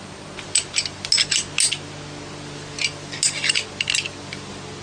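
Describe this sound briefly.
Steel combination and ratcheting wrenches clinking against each other and against the nut and bolt of a harmonic balancer installer as it is turned to press the damper pulley onto the crankshaft. The clinks come irregularly and in small clusters, over a steady low hum.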